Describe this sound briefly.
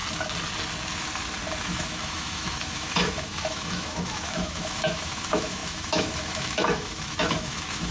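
Green beans, broccoli and Brussels sprouts sizzling in oil in a frying pan while being stirred with a wooden spatula.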